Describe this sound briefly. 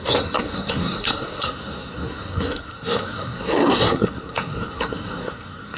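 A person chewing and crunching food.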